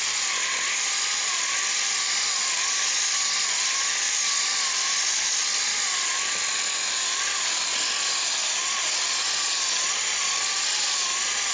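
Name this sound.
orbital sander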